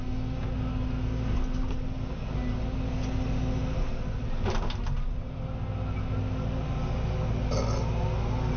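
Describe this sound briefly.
Cat 313 excavator's diesel engine running steadily, heard from the cab, as the hydraulic boom and thumb handle logs.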